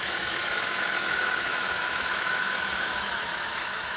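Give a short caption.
HO-scale model freight train running along the track: the locomotive's small electric motor whines and the wheels rumble on the rails.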